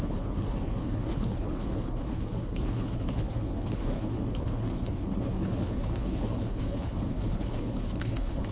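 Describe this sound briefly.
Steady low rumble inside a car cabin, with raindrops ticking on the windshield.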